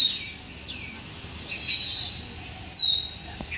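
A bird calling three times, each a short call sliding down in pitch, about a second and a half apart, over a steady high-pitched insect drone.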